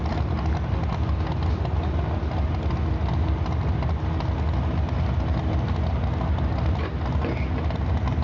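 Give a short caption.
Modified 4x4 pulling truck's engine idling loudly and steadily.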